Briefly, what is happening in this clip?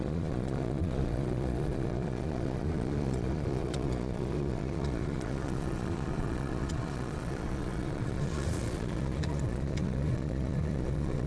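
Steady engine and tyre noise of a car driving at low speed, heard from inside the cabin, with a few small clicks and rattles scattered through.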